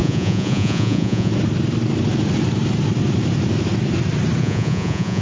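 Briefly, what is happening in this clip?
Steady low rumble of vehicle engines in crawling, jammed traffic.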